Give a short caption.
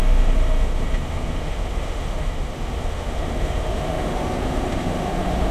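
Ferrari 308 GTB's V8 engine running at speed, heard from inside the cabin along with low road rumble.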